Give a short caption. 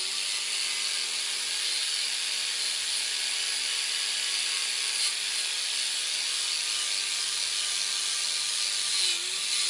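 Corded angle grinder running against steel stock, scouring rust off to get it clean for welding, its whine dipping as it is pressed into the work.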